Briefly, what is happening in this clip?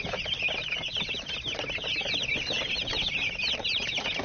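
A brood of young chicken chicks, about three weeks old, peeping continuously: many short, high, falling peeps overlapping one another, with scattered light clicks.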